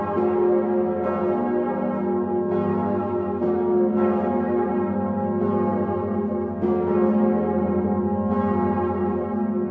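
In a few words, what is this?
church bells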